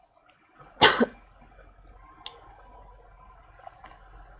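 A woman coughs once, briefly, about a second in, followed by quiet room noise with a few faint clicks.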